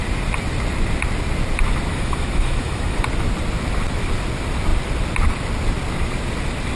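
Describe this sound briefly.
Bicycle ride over paving heard from a camera on the bike: a steady low rumble of wind and tyre noise with a scattering of sharp, irregularly spaced clicks as the bike rattles over the pavers.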